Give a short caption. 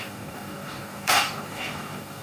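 Four sharp, short clicks at uneven intervals.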